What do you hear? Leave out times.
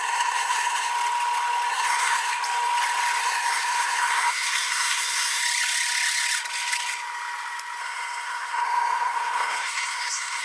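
Drill press driving a hole saw through quarter-inch metal plate: a steady metal-cutting grind with a high, constant whining tone.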